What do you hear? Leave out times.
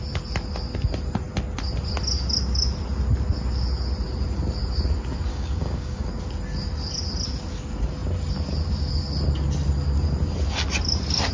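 Crickets chirping steadily in quick pulsing trills.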